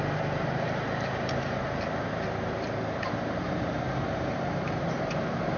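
Steady low drone of roadside traffic, with a few faint sharp clicks of a metal spoon against a plate.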